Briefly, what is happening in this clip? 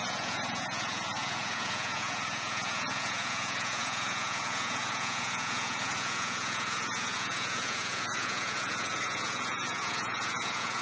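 Small engine of a walk-behind rice reaper running steadily while cutting standing rice.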